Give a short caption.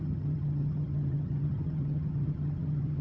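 Tugboat's diesel engines running steadily as it pushes a barge, a continuous low drone with a faint steady high whine above it.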